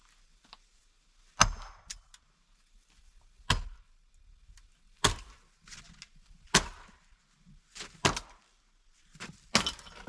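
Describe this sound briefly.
Axe chopping firewood on a log on the ground.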